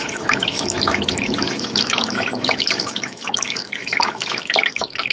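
Small rock waterfall fountain trickling into a shallow basin: a faint, steady, irregular patter of drips and small splashes.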